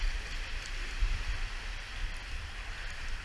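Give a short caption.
Water sloshing and gurgling around a sea kayak paddled through a sea cave, with paddle splashes, a few sharp clicks and a steady low rumble underneath.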